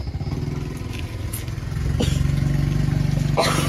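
A small engine running at a steady pulse, growing louder about two seconds in, with a few sharp clinks of spoons or bowls about two seconds in and twice near the end.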